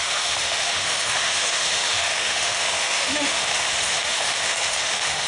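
Raw chicken pieces sizzling as they hit hot oil and sliced onions in a heavy pot: a steady, loud frying hiss that eases slightly near the end.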